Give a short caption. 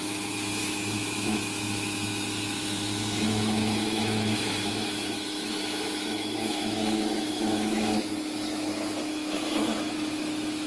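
A pressure washer running steadily with a constant hum, its wand spraying a hissing jet of water against a garage door and wall.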